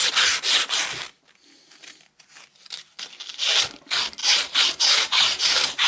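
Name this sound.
sandpaper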